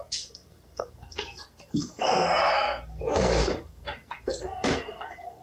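Drinking from a plastic water bottle, then the bottle is lowered and handled, its plastic clicking and crackling. There are two louder rushes of noise, about one and a half and three seconds in.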